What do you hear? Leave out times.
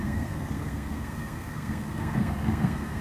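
Wind buffeting the microphone outdoors, a fluctuating low rumble.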